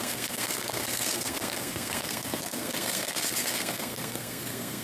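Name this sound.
plastic bottle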